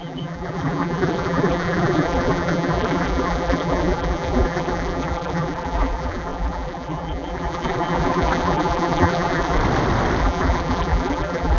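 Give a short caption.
A large flock of racing pigeons bursting out of a transport truck's crates.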